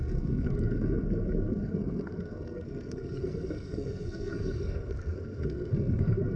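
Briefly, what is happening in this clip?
A scuba diver breathing through a regulator, heard underwater on the camera's microphone.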